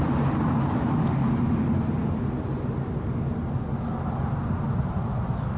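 Outdoor background ambience: a steady low rumble with a light hiss, easing slightly in level over the first few seconds.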